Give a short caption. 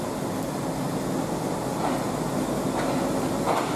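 Diesel locomotive rolling slowly past with its engine droning steadily and its wheels clicking over the rail joints.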